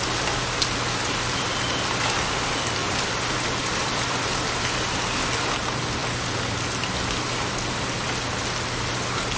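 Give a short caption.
Steady rain falling on shallow water: a constant hiss of many drops, with a few louder single drops now and then.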